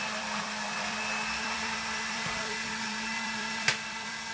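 Countertop blender motor running steadily, puréeing cooked beans with hot water, with a single sharp click about four seconds in.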